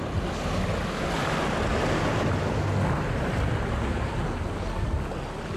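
Surf washing onto the beach, swelling about one and a half seconds in, over the low rumble of wind buffeting the microphone.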